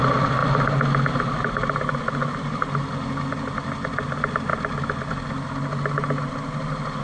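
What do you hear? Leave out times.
A 1983 Honda GL1100 Gold Wing flat-four engine runs steadily, heard from a handlebar-mounted camera on the sidecar rig.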